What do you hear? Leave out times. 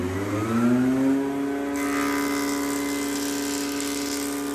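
Wadkin RM planer thicknesser switched on with a clunk.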